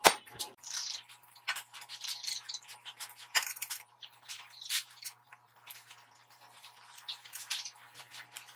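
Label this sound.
arc welding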